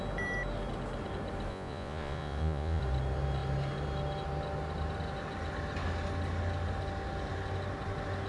Chernobyl nuclear plant, Ukraine - Monster rumor
The rumor just in front of Lénine reactor.
zoom h4, shoeps RTF
16 May 2008